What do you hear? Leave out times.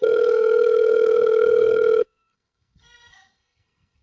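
Telephone ringing tone as heard by a caller.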